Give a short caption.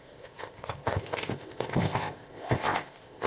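Irregular clicks, taps and short scrapes of small hand tools working on an electric-bike motor controller's circuit board, as a blob of solder that shorts the board is cleared away.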